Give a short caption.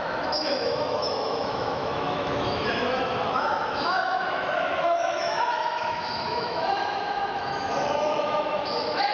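Basketball bouncing and dribbling on a wooden gym floor during play, mixed with players' voices calling out, all echoing in a large hall.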